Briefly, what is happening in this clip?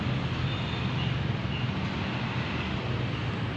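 Steady road traffic: light trucks and cars driving past close by, their engines running and tyres on the road.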